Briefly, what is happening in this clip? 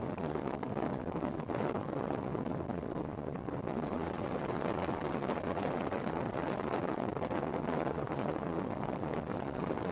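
Skeeter bass boat running at speed.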